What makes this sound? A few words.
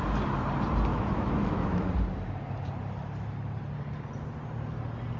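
car engine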